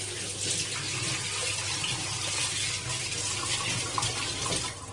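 Kitchen tap running, water splashing as the immersion blender is rinsed under it; the water stops near the end.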